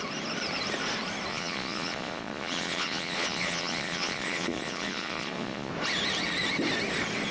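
Spinning reel being cranked steadily, winding line in on a hooked fish, with two short pauses in the winding and a few small clicks.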